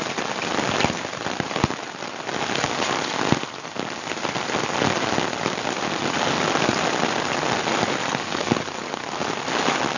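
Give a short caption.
Heavy rain mixed with hail pelting a concrete rooftop terrace: a dense, steady hiss with scattered sharp clicks of individual hailstones.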